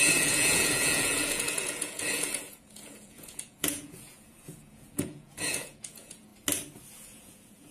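Sewing machine stitching steadily through fabric layered on buckram for about two and a half seconds, then stopping. After that the fabric is pulled and turned, with rustling and several short sharp clicks; the sharpest click comes near the end.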